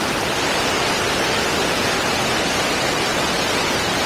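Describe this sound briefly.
Dam release: water forced through an open gate of Bustos Dam, churning into whitewater in the channel below with a steady, unbroken rushing noise.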